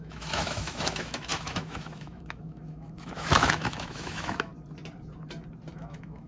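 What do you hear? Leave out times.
Plastic bag of shredded cheese crinkling in four bursts as it is handled and opened.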